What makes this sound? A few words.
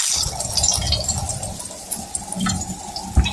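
sizzling food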